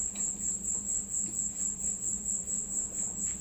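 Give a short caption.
Steady high-pitched insect trill, pulsing rapidly and without a break, with a low hum beneath it. Faint scattered clicks and smacks from fingers mixing rice and from chewing.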